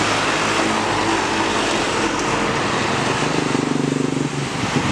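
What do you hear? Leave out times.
Jet airliner engines running loudly, a steady rush with a low hum.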